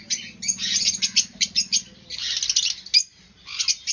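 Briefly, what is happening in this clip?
A flock of caged Fischer's lovebirds chattering: shrill, rapid chirps and squawks in several bouts, with short lulls between them.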